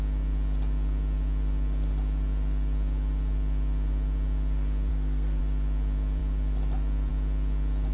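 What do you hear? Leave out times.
A steady, loud low hum that does not change, with a few faint clicks.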